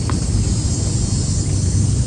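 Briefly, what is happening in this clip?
Steady high-pitched chorus of insects over a low steady hum.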